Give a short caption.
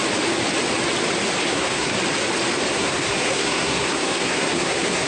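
Shallow mountain stream running over rocks and small cascades: a steady, even rush of water.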